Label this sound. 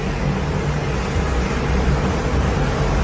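monkey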